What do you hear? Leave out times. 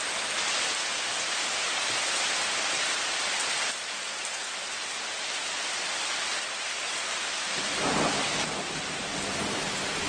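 Rain falling steadily in a thunderstorm.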